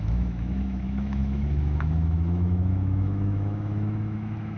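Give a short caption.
Single-turbo 1997 Toyota Supra Mk4 straight-six with a TRD exhaust.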